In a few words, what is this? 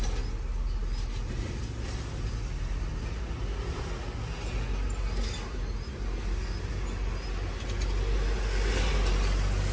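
truck engine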